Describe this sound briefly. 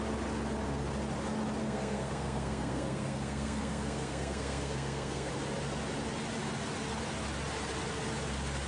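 A steady low mechanical hum, as from an engine or machinery running, over a constant rushing noise.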